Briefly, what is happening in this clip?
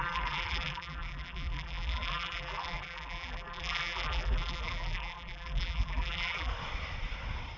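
Eurofighter Typhoon's twin Eurojet EJ200 turbofans running at taxi power as the jet taxis and lines up: a loud, steady jet noise with a thin high whine on top.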